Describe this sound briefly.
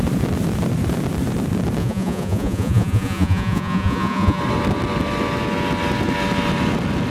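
Mercury 240 hp V6 engine of a 2002 Sea-Doo Islandia jet-drive deck boat, pulling hard at high throttle after a fast run-up.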